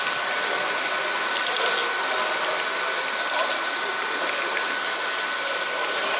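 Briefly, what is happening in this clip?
H0-scale model train running along the layout, its small electric motor and gearing giving a steady high whine, with a few faint clicks from the track; a murmur of voices sits underneath.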